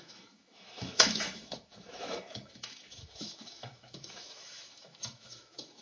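Brushtail possum's claws scrabbling and scratching, heard as an irregular run of light scratches and taps with a louder knock about a second in.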